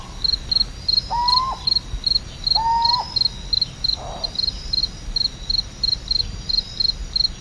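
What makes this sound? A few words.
insect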